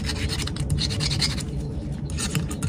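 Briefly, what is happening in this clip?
Quick, repeated scratching strokes of a small hand tool on a pocket knife's frame, roughening the surface so the glue for new handle scales will grip.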